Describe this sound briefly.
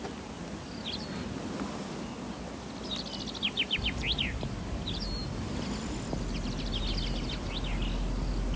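Birds chirping now and then in the open air.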